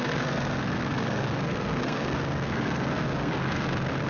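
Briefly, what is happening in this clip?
Racing lawn mower engine running hard without a break, loud enough to overload the helmet-camera microphone. Its pitch wavers a little up and down through the laps.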